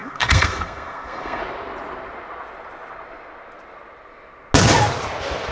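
A 200 mm (8-inch) aerial firework shell is fired from its mortar, a sharp double bang about half a second in. About four seconds later the shell bursts overhead with a loud boom that fades away in a long, echoing tail.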